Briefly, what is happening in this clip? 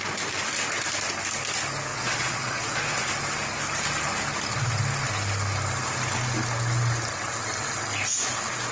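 Ground masala paste with spices frying in oil in a non-stick kadai: a steady bubbling sizzle as the masala cooks down.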